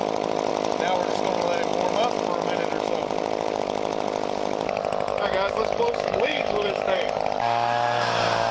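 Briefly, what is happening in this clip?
Echo PB-2520 two-stroke handheld leaf blower running just after a cold start.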